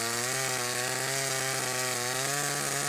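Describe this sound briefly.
Homelite two-stroke chainsaw bucking firewood logs.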